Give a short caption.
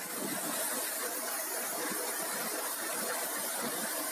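Bobcat T40180 telehandler's engine running while its front-mounted rotary sweeper brush sweeps a paved road. The engine noise and the brush's hiss blend into one steady sound.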